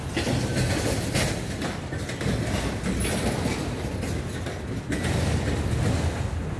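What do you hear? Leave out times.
Freight train rolling past: a steady rumble of railcars with the clack of steel wheels over rail joints.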